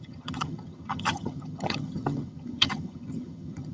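A small dog licking and chewing food close to the microphone: faint, irregular wet clicks and smacks.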